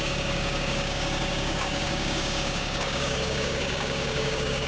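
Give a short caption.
Tractor diesel engine running steadily close by.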